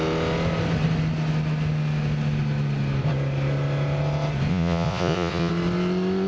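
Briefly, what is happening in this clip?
Sport bike engine heard from on board.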